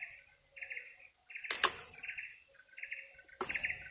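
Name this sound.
bird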